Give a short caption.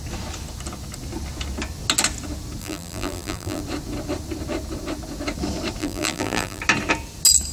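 Hex key working the steel bolts on a heat press's spring-loaded platen mount: scattered small metal clicks and scrapes.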